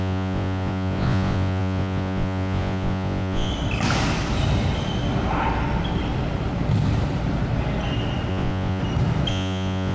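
Volleyball being struck over and over in a rally, about five sharp slaps of hands and arms on the ball, with short squeaks of sneakers on the court floor in between. A steady background noise runs underneath.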